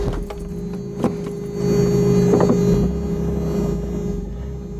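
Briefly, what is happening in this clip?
Pickup truck engine running low, heard from inside the cab.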